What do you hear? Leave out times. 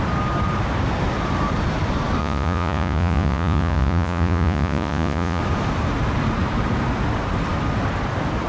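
Steady outdoor traffic rumble from a busy parking lot, with wind on the microphone.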